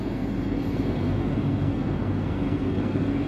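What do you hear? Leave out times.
Steady hum of an LRT Jabodebek train car standing at a station with its doors open.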